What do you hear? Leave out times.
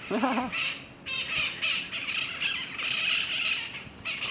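Flock of mitred parakeets squawking, call after call.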